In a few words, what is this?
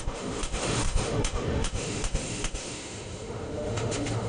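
chisel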